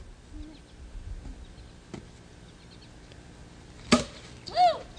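A bat hitting a ball off a batting tee: one sharp hit about four seconds in, followed by a short high call.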